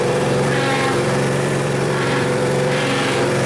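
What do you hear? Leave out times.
Lawn mower's small gasoline engine running steadily just after starting.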